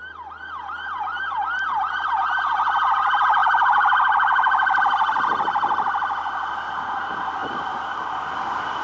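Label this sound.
siren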